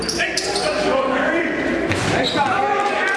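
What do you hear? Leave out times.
A basketball bouncing on a gym floor as it is dribbled, with short high sneaker squeaks and players' voices, all echoing in a large hall.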